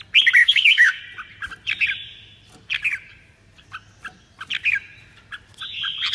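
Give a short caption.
Red-whiskered bulbul singing.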